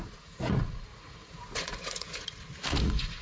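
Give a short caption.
Clunks of a Ninja air fryer's plastic basket and rustling aluminium foil as foil-wrapped parcels are handled in and out of it.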